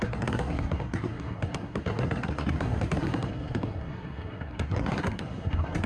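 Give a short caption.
Large aerial fireworks display: a dense, continuous barrage of shell bursts and crackle.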